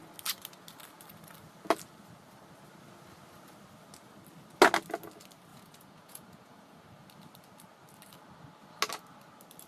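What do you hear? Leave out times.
Scattered clicks, clinks and scrapes from an electric angle grinder being taken apart by hand. A screwdriver turns screws in its metal gear head and plastic body, and parts are handled and set down on a wooden bench.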